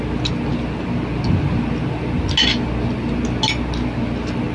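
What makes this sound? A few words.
cutlery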